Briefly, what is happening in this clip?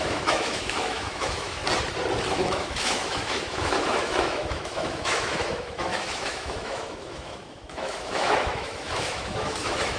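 Latex modelling balloons rubbing against each other and against hands in irregular bursts as they are twisted and fitted together.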